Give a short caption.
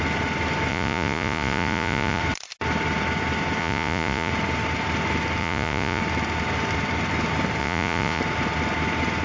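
Cabin noise of a Helijet twin-turbine helicopter in flight.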